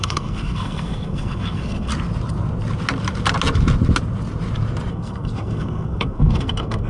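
Hand-handling noise of a plastic high-voltage cable connector and its rubber boot being worked loose from the Prius inverter: scattered clicks, scrapes and light knocks over a steady low rumble, with a dull knock about six seconds in.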